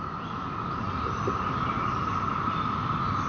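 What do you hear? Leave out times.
Brood X periodical cicadas chorusing.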